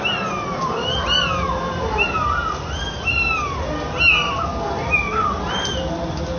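Kittens mewing over and over: about ten short, high-pitched calls that rise then fall, one louder about halfway through.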